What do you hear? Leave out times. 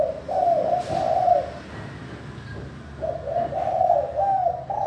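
Spotted dove (tekukur) cooing.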